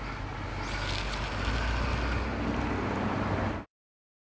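Wind buffeting the microphone: a steady low rumble with a hiss over it, which cuts off suddenly about four seconds in.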